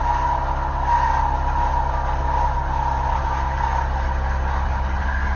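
Bridgeport VMC 1000/20 CNC machining centre milling a hole in a metal plate: the spindle and cutter run steadily through the cut with a high whine over the machine's low hum.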